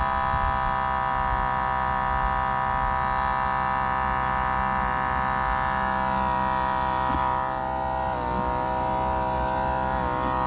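Small electric air pump aerating a live-bait tub, giving a steady buzzing hum. Its pitch sags briefly twice in the second half.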